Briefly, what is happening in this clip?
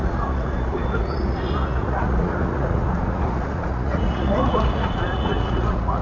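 Street traffic noise at a busy crossroads.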